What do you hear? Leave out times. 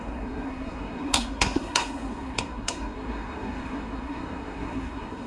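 Metal spoon stirring rice in a stainless steel pot, scraping and clinking irregularly against the pot's side, over a steady low hum.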